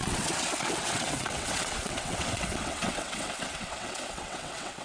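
Water splashing with many quick, irregular splashes, slowly fading away.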